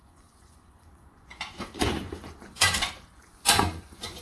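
Three sharp clattering knocks of a frying pan and its serving spoon being handled on a gas stove, the pan set back down on the burner grate, coming about two, three and four seconds in after a quiet start.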